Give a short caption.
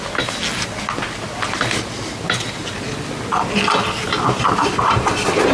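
Handling noise at a car's open fuel-filler door: scattered small clicks, taps and rubbing as a gloved hand works at the door's hinge and a drill is brought up to it.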